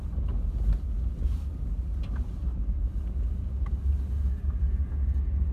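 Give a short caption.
Car cabin noise while driving slowly over gravel.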